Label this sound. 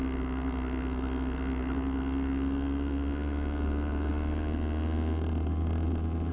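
motorcycle engine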